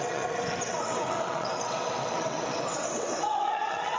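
Futsal ball being kicked and bouncing on a wooden indoor court, with players' voices echoing around a large sports hall.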